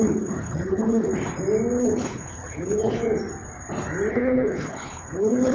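Domestic pigeon courtship cooing: a series of low coos, each rising and falling, about one every three-quarters of a second.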